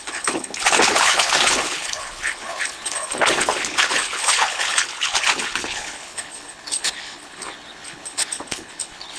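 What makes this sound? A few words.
water splashing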